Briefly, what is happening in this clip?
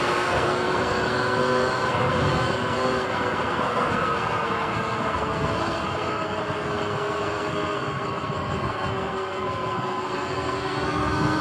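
Sur-Ron X electric dirt bike under way: the whine of its electric motor and drivetrain, its pitch drifting slowly up and down with road speed, over a steady rushing noise.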